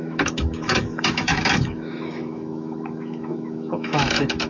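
Fishing reel clicking rapidly in two spells, each about a second and a half long, over a steady low hum.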